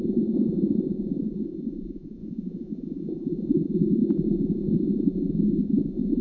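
Steady low rushing underwater noise, as picked up by a camera in an underwater housing, with a faint thin high tone running through it.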